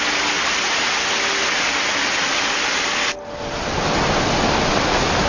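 Rushing whitewater of a mountain stream cascading over boulders, a steady, even rush. About three seconds in it cuts abruptly to a second stretch of rushing water with more low rumble.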